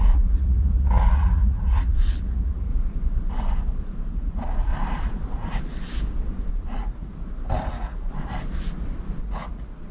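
Pencil writing on notebook paper: a string of short, dry scratching strokes with uneven gaps, as uppercase J's are printed one after another.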